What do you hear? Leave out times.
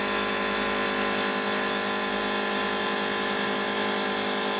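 CNC wood lathe turning a wooden blank into a stair baluster: a steady motor whine with the hiss of the cutter peeling off wood shavings.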